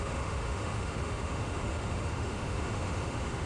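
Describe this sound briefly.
Yamaha YZF-R6S sport bike's inline-four engine running under way on an uphill road, its pitch drifting slowly up and down, over a loud low rumble of wind on the microphone.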